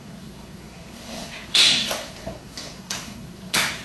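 A marker on a whiteboard making a few short, sharp clicks and taps over quiet room tone, the loudest a little under two seconds in.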